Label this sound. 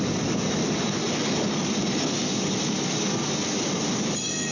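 tram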